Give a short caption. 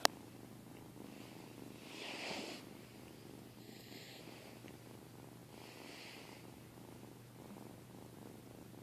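Cat purring steadily close to the microphone.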